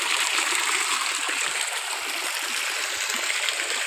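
Mountain spring water falling in a steady jet into a shallow rocky pool, splashing and running continuously.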